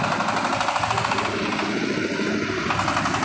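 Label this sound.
thresher engine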